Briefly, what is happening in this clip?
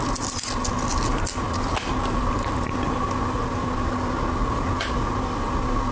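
Large red shrimp being peeled by hand close to the microphone: the shell and legs crackle and snap as they are pulled away, over a steady faint hum.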